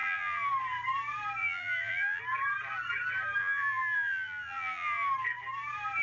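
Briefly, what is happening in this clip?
Several police car sirens wailing at once, their pitches rising and falling out of step with one another over a low steady hum.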